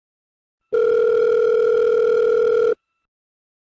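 Telephone ringback tone of an outgoing call: one steady tone about two seconds long, starting about a second in, then a gap. The call is ringing and not yet answered.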